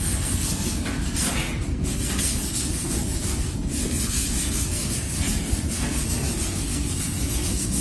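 Hand scuffing of a Chevy C10 pickup's steel bed with a Scotch-Brite pad: continuous rough rubbing strokes over the sheet metal, prepping it so sealer and paint will adhere.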